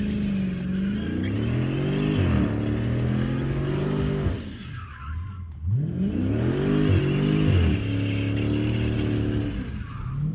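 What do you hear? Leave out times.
Dodge Challenger Scat Pack's 392 HEMI V8 running steadily.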